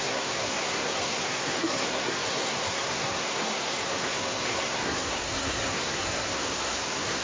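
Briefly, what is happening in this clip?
Waterfall close by.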